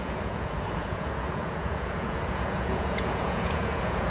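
Steady outdoor background rumble and hiss with a low hum, and a faint click a little after three seconds.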